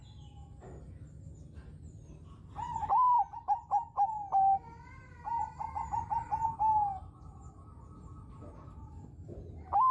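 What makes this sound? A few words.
zebra dove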